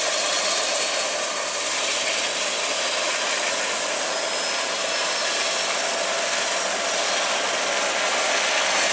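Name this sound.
helicopter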